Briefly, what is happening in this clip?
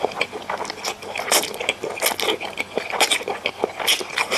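Close-miked eating sounds: wet chewing and smacking of thick noodles in soy bean paste sauce, with many small mouth clicks.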